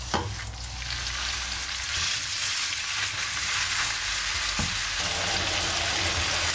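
Raw minced beef sizzling in hot oil in a frying pan. The sizzle swells over the first second or two after the meat goes in and then holds steady, with a couple of short knocks as the wooden spoon pushes the meat.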